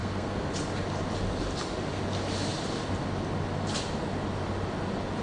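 Steady rushing background noise with a low hum, broken by a few short clicks about a half, one and a half and three and a half seconds in.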